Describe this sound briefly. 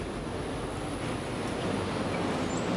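1974 KONE inclined elevator car running along its incline.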